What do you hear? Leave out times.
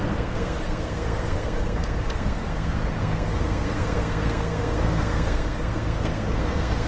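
Volvo FH 460 truck under way, its 13-litre inline-six diesel and the road making a steady low drone.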